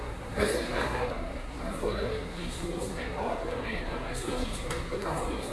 Nou Gallery - Artists forum
Art critic is to express their views, Sony Pcm d50+ Soundman OKM II